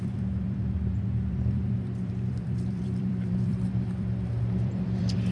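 Loud, steady low hum of a running motor.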